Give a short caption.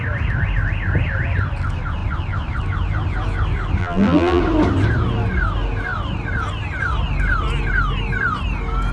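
A car alarm cycling through its tones: fast repeated chirps.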